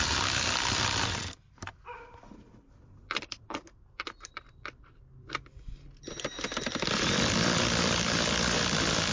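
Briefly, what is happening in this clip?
Work on the BMW N54 engine cover's screws: two loud stretches of steady rushing noise.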